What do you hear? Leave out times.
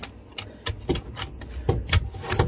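Hands working pipes and a metal hose clamp on a diesel heater's ducting under a caravan floor: scattered clicks, knocks and rubbing, with low rumbling handling noise.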